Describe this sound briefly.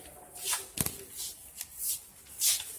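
Sheets of paper rustling and crinkling in a run of short swishes as posters are handled and pressed onto a notice board.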